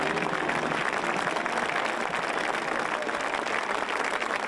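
Spectators in the stands applauding, a steady spread of many hands clapping at once.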